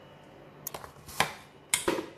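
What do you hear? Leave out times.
A metal spoon clinks and scrapes against a glass bowl and a plastic blender dry-mill cup in sharp, scattered knocks.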